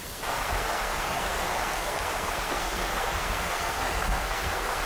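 Steady rushing of a forest stream, cutting in abruptly about half a second in.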